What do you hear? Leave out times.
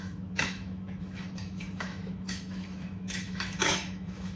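Forks clinking and scraping on plates as people eat, with a few sharper clinks standing out, over a steady low hum.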